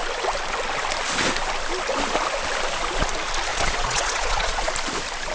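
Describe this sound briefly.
A small creek running, with the swish and crunch of feet and legs pushing through tall grass along its bank.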